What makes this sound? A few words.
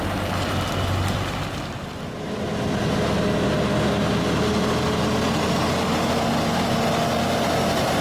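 truck engine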